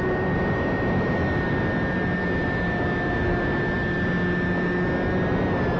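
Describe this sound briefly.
E-flite UMX Beast ultra-micro electric RC biplane's motor and propeller whining in flight, with wind noise over the onboard camera's microphone.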